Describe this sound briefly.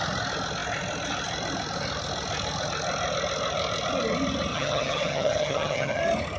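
Massey Ferguson 7250 DI tractor's diesel engine running steadily while it powers the hydraulic tipper of a trailer unloading soil.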